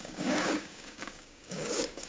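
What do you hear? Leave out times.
A backpack zipper pulled in several short runs, with fabric rustling as a lunch bag is packed into the backpack.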